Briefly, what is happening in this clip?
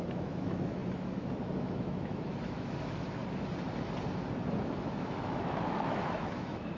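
Air-cooled flat-four engine of a 1978 VW Westfalia bus running as the van drives, its note rising and falling with speed.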